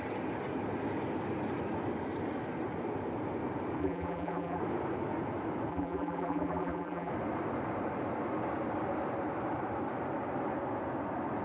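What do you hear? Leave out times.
Pair of Class 47 diesel locomotives, with their Sulzer twelve-cylinder engines, working under power as they pull a parcels train away. The engine sound is steady and heavy throughout.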